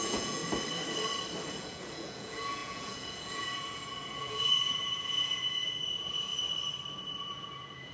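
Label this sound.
train wheels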